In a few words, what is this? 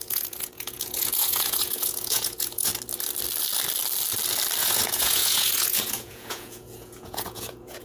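plastic wrapper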